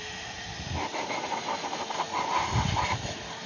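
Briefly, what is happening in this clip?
Wet-and-dry vacuum cleaner switched on with a click.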